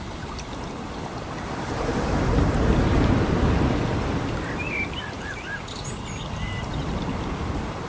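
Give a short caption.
Birds chirping in short, scattered bursts of calls over a steady background hiss.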